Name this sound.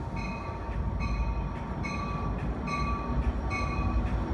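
locomotive bell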